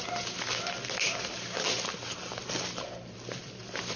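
Black plastic bubble-wrap packaging crinkling and rustling as it is handled and unwrapped, with a few sharp crackles about one and two seconds in.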